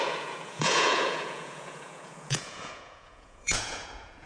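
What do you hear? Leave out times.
Shotgun shots, five in all.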